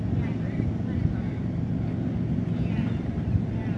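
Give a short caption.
Steady low outdoor rumble, with faint voices in the distance.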